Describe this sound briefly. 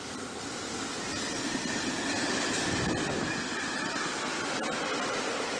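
Empty van-carrier freight wagons rolling past at speed, wheels clattering over the rail joints with a faint high whine at times.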